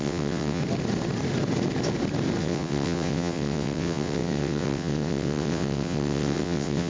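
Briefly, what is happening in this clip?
Steady low rumble of engine and airflow noise heard inside the cabin of a Boeing 767-330ER on final approach.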